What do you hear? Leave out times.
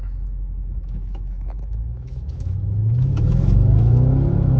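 Audi B7 S4 Avant's 4.2-litre V8, heard from inside the cabin, running at a low steady rumble.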